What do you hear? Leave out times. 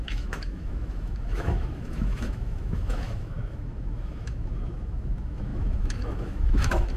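Footsteps crunching and scuffing over fallen plaster and debris on a hard floor, an irregular run of short clicks and crunches with a few sharper knocks, in a reverberant empty building.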